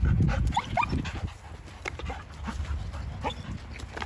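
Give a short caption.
Dogs giving a handful of short, excited barks as they play, leaping for a tossed balloon.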